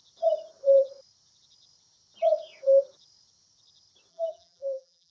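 A cuckoo calling "cuck-oo" three times, about two seconds apart, each call a higher note dropping to a lower one, over the steady chirping of crickets.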